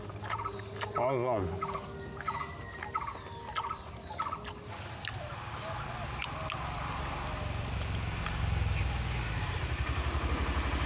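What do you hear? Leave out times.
Close eating sounds of a man eating with his hands: scattered wet clicks and smacks as he bites and pulls apart mutton chusta.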